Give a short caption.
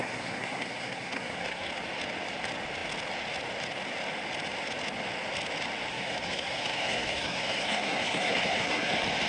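Läubli Elfenzauber conic fountain firework (a gold fountain with blinking strobe stars) burning with a steady hiss of spraying sparks and fine crackling.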